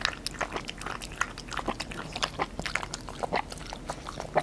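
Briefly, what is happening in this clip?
Poodle eating and licking from a bowl close to the microphone: quick, irregular wet smacks and clicks of the tongue and mouth.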